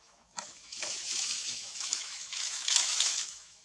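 Rustling and crackling in dry grass and leaf litter, after a single sharp click about half a second in. It builds for about two and a half seconds, is loudest near the end, then fades out.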